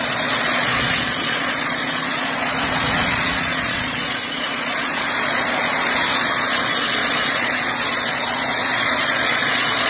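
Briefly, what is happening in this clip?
Pressure washer spraying water from a fan-tip wand onto wooden fence boards: a steady, loud hiss of spray over the low, even hum of the machine running.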